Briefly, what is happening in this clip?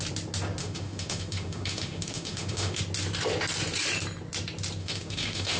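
Mustard seeds popping and spluttering in hot oil in a clay cooking pot, a fast irregular crackle of sharp clicks.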